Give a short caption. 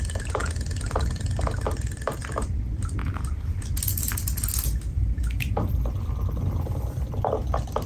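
Robotic toy fish swimming in a plastic tub of water, their flapping tails making runs of quick small ticks and light splashing that come and go.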